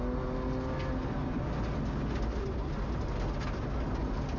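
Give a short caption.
BMW E36 rally car's engine heard from inside the cabin, pulling hard on a gravel stage, its revs climbing and dropping back again and again. Sharp ticks of gravel hitting the car are scattered through it.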